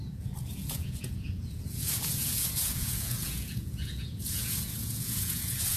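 Grass rustling with a breathy hiss from about two seconds in until about four and a half seconds, and briefly again near the end, over a low steady outdoor rumble.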